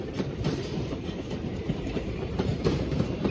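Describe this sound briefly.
Passenger coaches rolling past, their wheels clicking over the rail joints.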